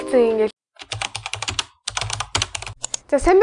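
Computer keyboard typing: rapid clicks at about eight a second for roughly two seconds, with a short break in the middle, between stretches of a woman's speech.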